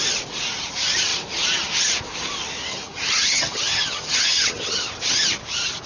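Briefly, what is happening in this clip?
Carbon fishing pole sliding and rubbing through the angler's hands as it is moved hand over hand.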